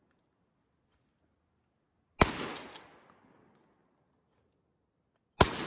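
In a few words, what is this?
shotgun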